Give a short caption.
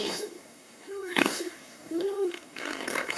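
A baby with her mouth pressed against an adult's bare forearm makes short rising-and-falling grunts and wet sputtering mouth sounds on the skin.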